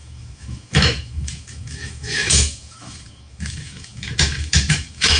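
Metal parts of a Toros Copolla TR12 12-gauge shotgun's action clicking and knocking as they are handled during disassembly, with a sharp click about two and a half seconds in and a quick run of knocks near the end.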